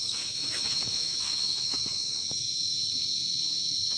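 Dense chorus of field crickets chirping steadily, a high, unbroken trill, with a few faint taps and scrapes of a stick prodding the soil.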